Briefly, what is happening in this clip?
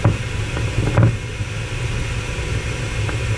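Vacuum cleaner running steadily, its suction drawn through a long clear plastic tube, with about a dozen short irregular thumps as craft pom-poms are sucked into the tube.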